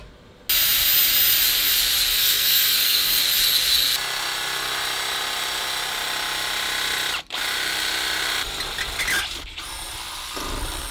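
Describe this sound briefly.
A stick-welding arc with a 7018 rod: a few quick ticks as the arc is struck.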